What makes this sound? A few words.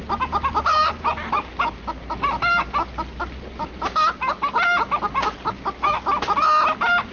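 chicken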